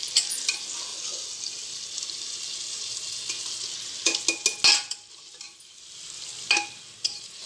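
Thick masala of peas, potatoes and tomatoes sizzling in a pressure cooker while a metal spatula stirs it. The spatula scrapes and knocks against the pot several times, loudest about four and six seconds in.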